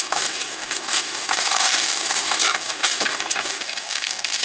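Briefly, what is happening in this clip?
A cardboard shipping box being opened by hand: scattered taps and scrapes on the cardboard.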